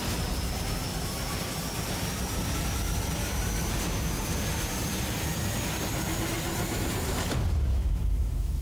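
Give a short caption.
Trailer sound-design riser: a dense noisy build over a low rumble.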